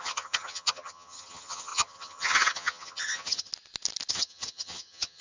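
Car engine computer (ECU) and its wiring-harness plugs being handled and pushed into place: irregular clicks, scrapes and rustling of plastic connectors and wires.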